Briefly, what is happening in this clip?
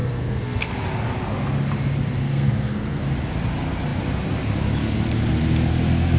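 Road traffic: car engines passing with a steady low hum that rises and falls.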